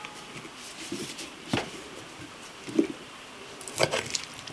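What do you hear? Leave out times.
Kitchen handling sounds: scattered clinks, scrapes and soft knocks as fried potato and meat are moved from a cast-iron skillet into a hollowed pumpkin on a metal baking tray.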